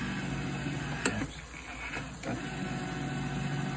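Electric can opener running, its motor turning a can as the blade cuts around the lid: a steady hum with a sharp click about a second in.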